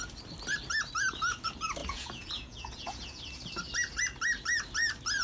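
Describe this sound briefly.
Five-week-old puppies eating chunks of raw meat.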